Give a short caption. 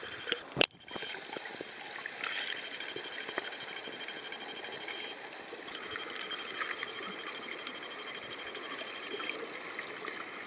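Steady rushing and bubbling of water, muffled as heard by a camera held underwater in a flowing spring pool.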